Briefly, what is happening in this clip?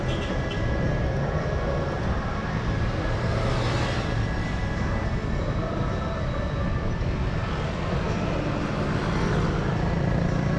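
City road traffic heard from a bicycle riding among it: motor vehicle engines running close by over a continuous low rumble.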